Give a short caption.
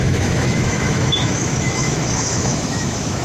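Outdoor roadside ambience.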